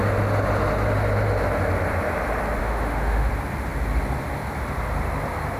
Sloneczne lake, Szczecin, Poland
Sloneczne lake in the night.